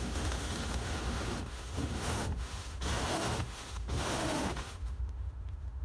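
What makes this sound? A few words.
RC car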